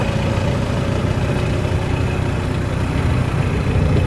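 Old Toyota Land Cruiser 4x4's engine idling steadily.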